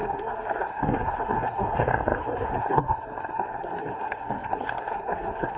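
Muffled underwater water noise from a camera held below the surface: steady sloshing and gurgling, with low thumps about a second in and again around three seconds in.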